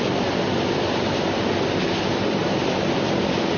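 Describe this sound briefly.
Cockpit noise of a single-engine propeller plane in flight on approach to a runway: the piston engine and propeller running steadily, mixed with rushing airflow.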